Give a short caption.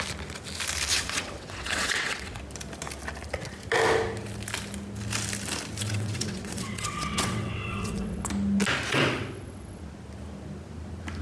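Plastic bin liner and plastic tubs crinkling and rustling in irregular bursts as slime is scraped and tipped out of the tubs into a bag-lined plastic waste basket.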